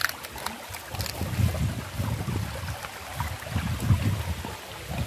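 Wind buffeting the microphone in irregular low rumbling gusts, over faint water trickling along a concrete channel.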